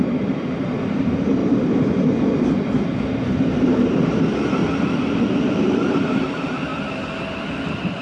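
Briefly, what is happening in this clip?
South Western Railway Class 707 electric multiple unit pulling away along the platform. Its traction motors give a whine that rises in pitch as it accelerates, over a steady rumble of wheels on the rails.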